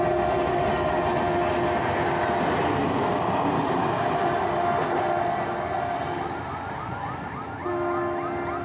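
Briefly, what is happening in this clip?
GE WDG4G diesel locomotive sounding its horn: two short blasts.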